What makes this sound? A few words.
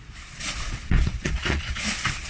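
cat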